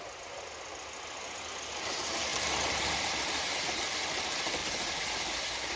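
Aster Gauge 1 live-steam LNER B1 locomotive and its coaches running past close by: a steady rush of wheels on the rails that grows louder about two seconds in as the coaches pass, then begins to ease near the end.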